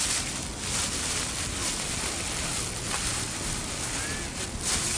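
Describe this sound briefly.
Wind buffeting the microphone, with short crinkling and rustling noises from a plastic bag being handled several times.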